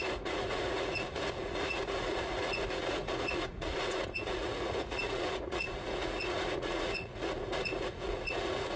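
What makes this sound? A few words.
phone app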